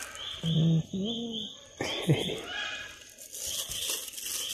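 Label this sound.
plastic bag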